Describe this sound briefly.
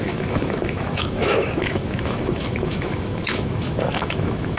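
Close-up mouth sounds of a person chewing and biting braised pork knuckle: irregular clicks and smacks.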